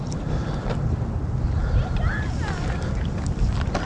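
Wind buffeting the microphone as a steady low rumble, with a few short high calls about two seconds in from waterfowl on the pond.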